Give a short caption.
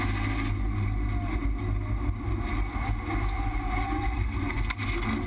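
Turbocharged Subaru Impreza rallycross car's flat-four engine at full race pace, heard from inside the cabin, revs rising and dropping again and again through gear changes.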